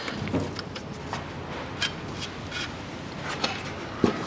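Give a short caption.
Ring spanner on the 14 mm oil drain plug of the engine's sump as the plug is worked loose: scattered metallic clicks and taps.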